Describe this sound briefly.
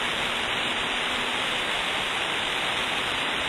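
Compressed air hissing steadily through the nozzle of a small model Tesla bladeless turbine as its discs spin.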